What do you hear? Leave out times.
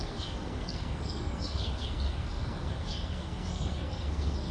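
Birds chirping.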